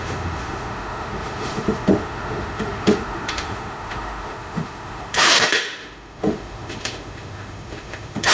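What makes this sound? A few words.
nail gun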